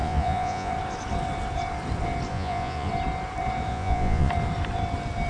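A steady, slightly pulsing high warning tone rings throughout over a low, uneven rumble of wind on the microphone, with a few faint bird chirps.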